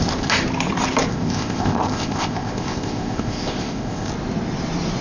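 Cardboard gift box opened by hand, its lid lifted off: a few light clicks and rustles of cardboard and plastic packaging in the first couple of seconds, then faint handling noise.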